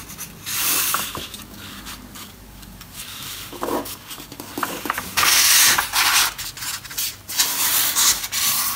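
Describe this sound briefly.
A sheet of paper being folded by hand, with fingers sliding and pressing along the creases.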